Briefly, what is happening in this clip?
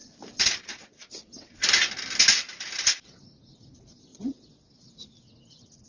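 Arc welding on steel bars.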